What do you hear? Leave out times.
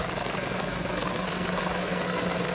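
Firefighting helicopter flying low and coming in to land, its rotor blades and turbine engine running steadily, with a thin high turbine whine over the rotor noise. The rotor pitch slowly rises and falls as it moves.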